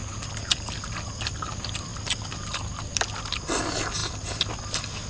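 Close-miked eating of papaya salad: wet chewing and lip-smacking clicks from several people, with a short louder slurp about four seconds in.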